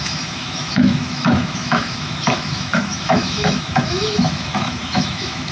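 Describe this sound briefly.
Footsteps knocking on wooden boards.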